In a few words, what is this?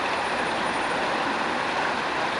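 forest ambience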